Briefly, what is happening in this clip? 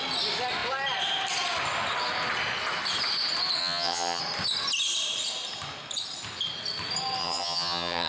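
Live basketball game in a large gym: sneakers squeaking on the hardwood floor, the ball bouncing, and indistinct shouts and chatter from players and spectators.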